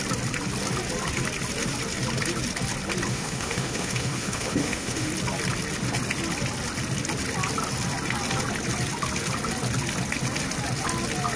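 Continuous running water, a steady gushing and trickling with small gurgles and splashes scattered through it.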